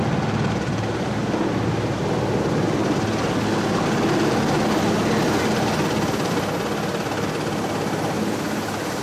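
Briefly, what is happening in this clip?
Sikorsky VH-3D Sea King helicopter's twin turbines and main rotor running steadily as it hovers low over the lawn.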